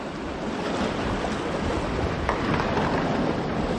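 Ocean surf washing against rocks, a steady rushing, with wind buffeting the microphone.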